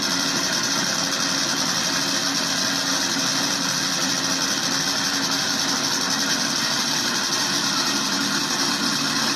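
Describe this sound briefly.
Top Fuel drag motorcycle engine idling steadily, its pitch unchanged throughout, with no revving.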